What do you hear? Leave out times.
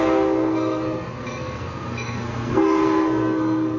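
Train horn sounding the grade-crossing signal, long, long, short, long.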